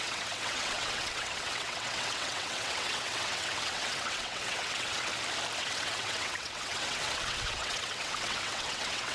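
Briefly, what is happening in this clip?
Garden pond waterfall splashing steadily into a koi pond, an even rushing of water that does not change.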